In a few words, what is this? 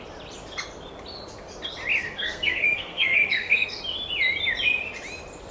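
songbird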